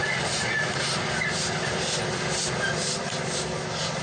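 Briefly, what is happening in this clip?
Steam locomotive hauling passenger coaches slowly past.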